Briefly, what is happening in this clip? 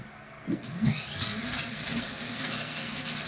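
3D printer stepper motors and fans running during an ERCF multi-material filament change.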